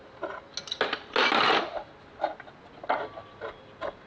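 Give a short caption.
Wrench and clutch bolts clinking and rattling against the metal clutch assembly of a BMW R90S airhead engine as it is unbolted.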